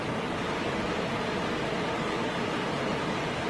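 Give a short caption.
Steady rush of water pouring down a waterfall.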